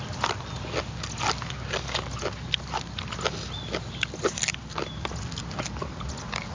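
Close-up eating sounds: chewing a mouthful of spicy raw shrimp salad and fresh leaves, with many short, irregular wet clicks and smacks.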